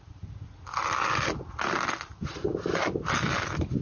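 Cheap folding knife cutting down through a foam pool noodle onto a plastic cutting board: a series of short cutting strokes beginning about a second in, the poorly sharpened edge tearing the foam rather than slicing it cleanly.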